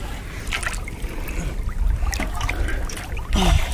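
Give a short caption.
River water sloshing and trickling around a person wading chest-deep, with water dribbling off a plastic bottle trap lifted from the water.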